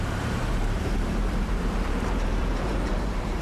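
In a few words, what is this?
car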